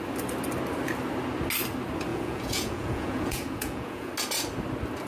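Eggs cracked against the rim of a glass bowl: a handful of short, sharp taps of shell on glass, the loudest one about two seconds in and a quick cluster of taps nearer the end.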